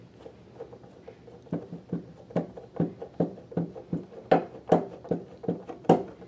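Hand screwdriver turning a short screw in the metal base plate of a sewing machine, giving a steady run of sharp clicks about two or three a second. The clicks start about two seconds in and grow louder later on. The screw is too short and does not catch its thread.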